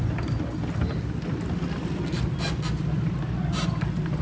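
Steady low rumble of a large motor yacht's engines running as it manoeuvres close alongside a floating pontoon, with a few short knocks about halfway through.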